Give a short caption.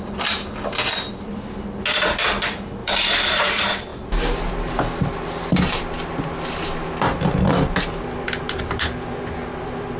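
Metal hardware being handled and fitted: aluminium extrusion rails, steel brackets and bolts, tightened with a hex key. Scattered clicks and clinks.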